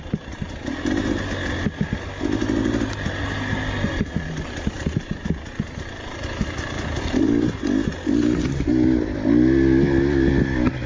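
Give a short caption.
GasGas dirt bike engine under way, its revs climbing and dropping again and again with throttle and gear changes.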